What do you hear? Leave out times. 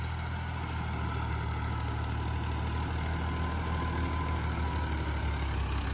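Farm tractor's diesel engine running steadily under load while it pulls a rotavator that tills the soil, with a steady whine above the engine. It grows louder as the tractor draws near.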